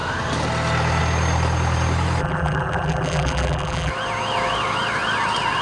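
Emergency-vehicle sirens: a slow rising-and-falling wail, joined about three and a half seconds in by a faster warbling siren. A low steady engine hum sounds underneath and stops about three and a half seconds in.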